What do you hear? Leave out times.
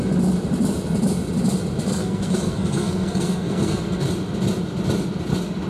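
Freight train of open gondola wagons rolling past: a steady rumble of wheels on rail with a fast, regular clickety-clack.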